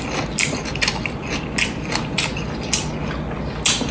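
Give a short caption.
Mouth sounds of eating.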